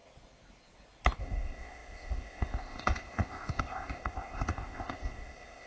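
Stylus pen clicking and tapping on a tablet PC screen during handwriting. There is one sharp click about a second in, then a quick run of light clicks for a couple of seconds.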